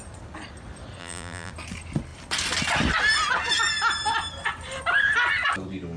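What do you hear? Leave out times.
Goose honking.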